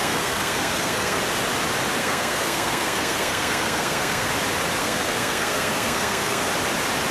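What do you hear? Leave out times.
Steady, even rush of airflow over a camera mounted under the wing of a Cessna 205 cruising at about 160 mph.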